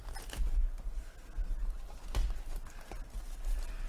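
Soft rustling of the plastic shrink wrap on a cardboard trading-card hobby box as it is handled and the wrap is opened, with a couple of sharp clicks, the clearest a little past the middle.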